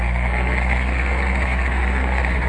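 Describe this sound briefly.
A go-kart's engine running under racing load, heard from a camera mounted on the kart: a loud, steady drone with only small changes in pitch.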